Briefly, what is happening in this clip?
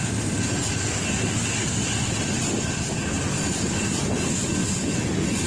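Freight cars of a long BNSF manifest train rolling past: a steady rumble of steel wheels on the rails.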